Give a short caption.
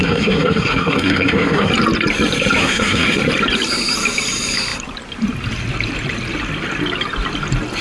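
Scuba diver breathing through a regulator underwater.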